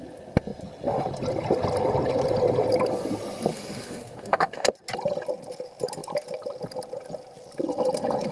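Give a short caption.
Muffled underwater noise picked up through a camera housing.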